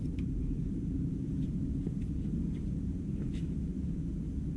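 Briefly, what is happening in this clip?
A steady low mechanical rumble with a constant hum runs throughout.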